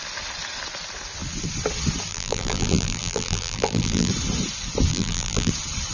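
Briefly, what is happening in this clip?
Mutton tail fat and beef frying on a hot iron saj griddle: a steady loud sizzle with the scrape and knock of a wooden spoon stirring the pieces.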